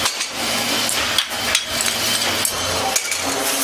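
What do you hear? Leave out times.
Irregular sharp knocks and clinks of metal on metal, like hammer taps.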